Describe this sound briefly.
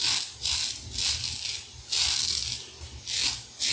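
Merkur 34C double-edge safety razor with a Voskhod blade cutting two days' stubble on the neck through lather.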